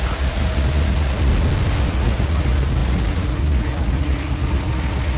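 Radio-controlled aerobatic model plane in flight: a steady, loud roar of engine and wind buffeting, with a faint steady hum from the engine and propeller coming in about halfway through.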